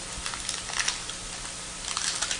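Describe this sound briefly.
Foil wrapper of a trading card pack being peeled and torn open by hand: faint, irregular crinkles and small crackles.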